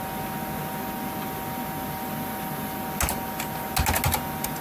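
Computer keyboard keys being typed: quiet for about three seconds, then a keystroke, a quick run of keystrokes about four seconds in and a sharper keystroke near the end.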